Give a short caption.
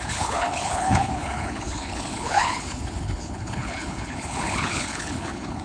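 Electric RC monster trucks with brushless motors driven on icy pavement, their motor whine gliding up and down with each burst of throttle and braking.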